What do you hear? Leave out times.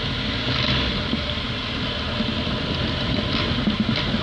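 Motorcycle ridden slowly, a steady low rumble under a noisy hiss, with a few short scratchy rustles scattered through.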